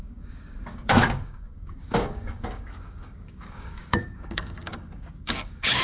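Ryobi cordless impact driver backing out screws from the metal brackets that hold galvanized poles to a wooden fence. A few sharp knocks and clanks come first, then the driver runs in a short half-second burst near the end, with a brief blip just after.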